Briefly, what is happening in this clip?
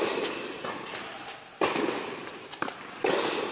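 Tennis groundstroke rally.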